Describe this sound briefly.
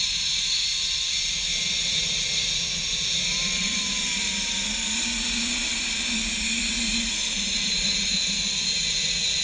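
A zipline trolley's pulleys run along the steel cable with a high whine that slowly falls in pitch, over the rush of wind on the microphone.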